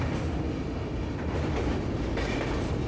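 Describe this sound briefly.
Passenger train running across a steel truss bridge, heard with the phone held just outside the coach: a steady rumble and rattle of wheels on the bridge rails, with a few louder clatters.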